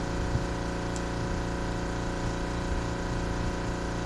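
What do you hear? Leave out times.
Steady hum of a running motor or machine that does not change throughout, with light irregular knocks as spark plugs are handled on a cardboard-covered table.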